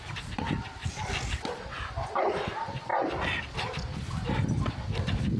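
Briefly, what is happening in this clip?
A Cane Corso barking repeatedly while it lunges on its leash at a helper with a bite sleeve in protection training.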